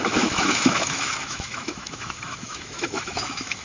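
A white Dogo Argentino puppy and another dog splashing and sloshing about in a plastic kiddie pool of water, heaviest in the first second or so, then smaller splashes.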